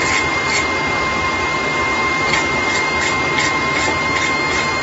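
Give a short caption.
Steel wire brush scrubbing a twisted mild-steel bar clamped in a vise.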